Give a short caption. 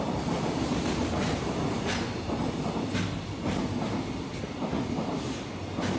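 A JR Freight EH500 electric locomotive hauling a container freight train passes close by at speed.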